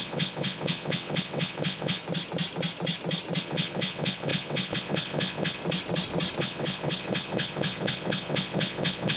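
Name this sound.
model steam engine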